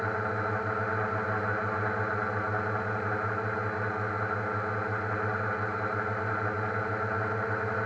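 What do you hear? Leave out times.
DJI Phantom quadcopter's electric motors and propellers humming steadily, heard from the camera on board as the drone climbs.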